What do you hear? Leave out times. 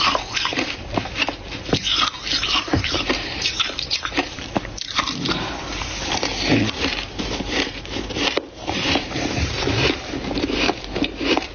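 Freezer frost being eaten: a dense, continuous run of crisp crunches and crackles as mouthfuls of the packed ice are bitten and chewed, mixed with the spoon scraping through the frost in the bowl.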